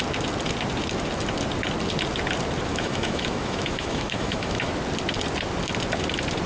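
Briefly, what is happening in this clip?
Underwater crackle of snapping shrimp on a rocky reef.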